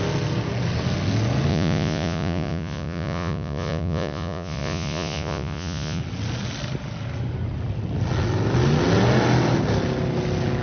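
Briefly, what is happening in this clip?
Several eight-cylinder demolition derby cars' engines running hard, revving up and dropping back over and over as the cars accelerate, reverse and ram one another, with a few sharp crunches of car-on-car impacts.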